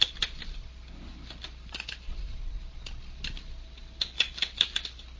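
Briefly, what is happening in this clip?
Typing on a computer keyboard: short, irregular runs of key clicks with pauses between them, over a faint steady low hum.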